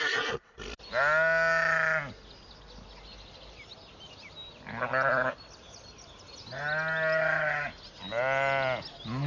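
Sheep bleating: five pitched, wavering bleats, the first and loudest about half a second in and the rest in the second half. A brief rough noise comes before them at the start.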